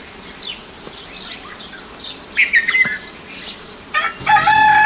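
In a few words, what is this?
rooster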